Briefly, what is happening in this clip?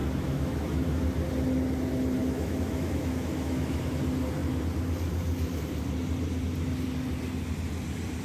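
Diesel passenger train pulling out of the station and rolling past close by.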